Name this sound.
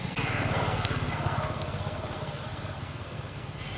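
engine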